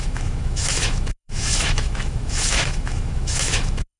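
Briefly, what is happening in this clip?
Paper pages of a small book being turned and riffled: dry rustling with crisp page flicks, in four stretches that cut off abruptly, the last a quick run of flicks. A low hum sits underneath.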